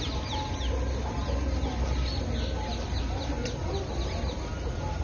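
Birds calling in the open air: many short, quick chirps throughout, over a faint low hum.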